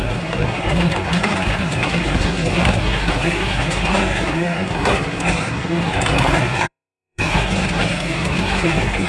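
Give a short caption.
Truck engine running steadily, heard from inside the cab along with road noise.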